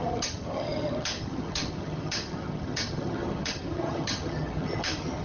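A wall light switch flicked on and off over and over: about nine sharp clicks, one every half second or so.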